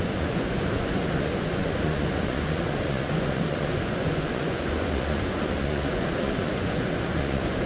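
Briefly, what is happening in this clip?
Steady rush of river water running through broken white water.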